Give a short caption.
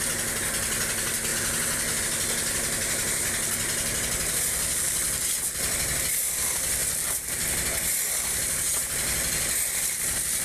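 Wet gravel and water gushing out of a pipe chute onto a heap of pebbles in a dump truck bed: a loud, steady rushing hiss, with a machine engine humming underneath. Now and then shovels clatter in the stones.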